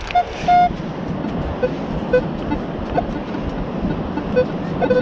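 Metal detector giving short, irregular beeps that jump between a low tone and a higher one as it is swept over a target. The jumpy tones are the erratic signal of a deep coin.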